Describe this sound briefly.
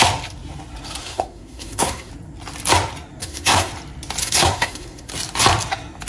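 A chef's knife chopping cabbage on a plastic cutting board.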